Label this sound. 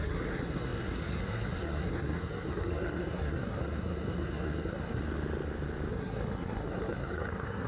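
helicopter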